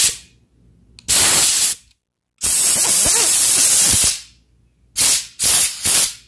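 Compressed-air blow gun blasting in seven separate bursts, cleaning dust and sawdust out of a chainsaw guide bar's oil hole and groove: two short ones at the start, one long blast of about a second and a half in the middle, and four quick blasts near the end.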